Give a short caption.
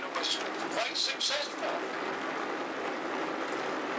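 Steady road and engine noise inside a moving car, heard through a home audio recording, with a faint voice murmuring briefly a couple of times.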